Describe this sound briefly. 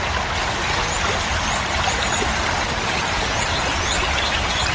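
Creek water running over rocks, a steady rushing noise.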